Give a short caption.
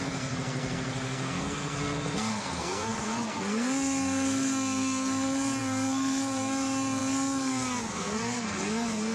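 2013 Arctic Cat M800 snowmobile's two-stroke 800 cc twin engine under throttle.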